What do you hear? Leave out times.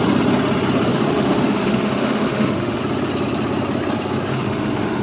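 Small single-cylinder diesel engine running steadily, driving a hammer-mill crusher that is shredding foam scraps fed into its hopper into small crumbs for pillow and mattress filling.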